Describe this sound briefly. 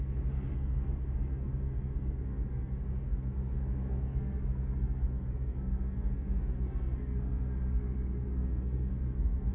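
A car driving along a road: a steady low rumble of engine and tyres with a low hum.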